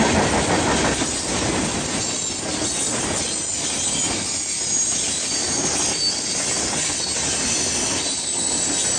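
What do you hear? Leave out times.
Cars of a Norfolk Southern manifest freight train rolling past close by, a steady loud rumble and rattle of steel wheels on rail that dips briefly now and then. A faint high wheel squeal runs over it.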